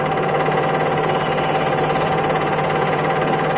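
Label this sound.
film transfer noise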